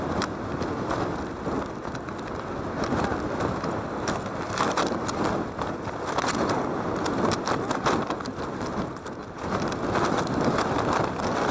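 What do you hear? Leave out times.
Ambient noise of a live college game: a steady murmur from the crowd and the players, broken by scattered sharp knocks from the play.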